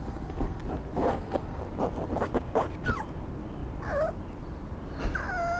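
Cavalier King Charles Spaniel puppy whimpering: two short, high whines in the second half, the later one wavering in pitch. Before them comes a run of short clicks and scuffles as the puppy plays at close range.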